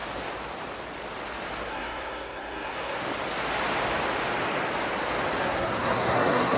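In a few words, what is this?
noise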